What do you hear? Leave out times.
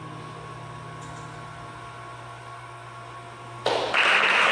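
A faint lingering tone dies away.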